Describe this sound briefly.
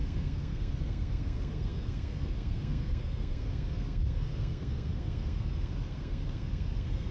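Steady low rumble inside the passenger cabin of an Irizar i6S Efficient coach cruising at motorway speed: engine, tyre and road noise.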